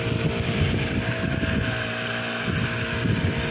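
Brush cutter's small engine running steadily under load, driving a weeder head that churns a furrow through grassy soil.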